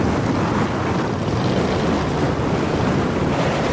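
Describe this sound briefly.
Pro-Drive surface-drive mud motor running steadily at speed, with a steady low engine drone under water rushing past the hull and wind buffeting the microphone.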